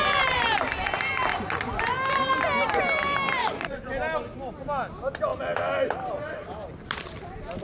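Ballplayers shout and cheer over one another, with scattered claps and hand slaps, for the first four seconds; quieter voices follow. About seven seconds in comes a single sharp crack of a bat hitting the ball.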